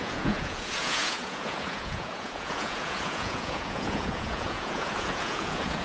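Sea waves washing and breaking against rocks, with wind buffeting the microphone in gusts. A brief louder hiss comes about a second in.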